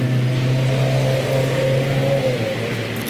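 A motor running with a steady low hum that eases off about two and a half seconds in.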